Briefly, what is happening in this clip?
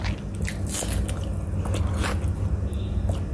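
Close-miked eating of rice and chicken curry by hand.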